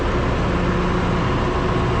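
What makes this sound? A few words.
engine room machinery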